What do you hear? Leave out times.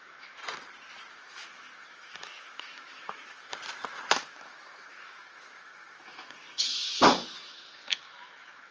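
Needle and embroidery thread being worked through plastic canvas by hand during backstitching: scattered small clicks and ticks.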